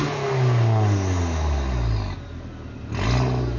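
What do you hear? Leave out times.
Skoda Octavia I's 1.8T 20-valve turbocharged four-cylinder (AUM, 150 hp) through an aftermarket RM Motors downpipe, with the centre muffler cut out and only the rear silencer left.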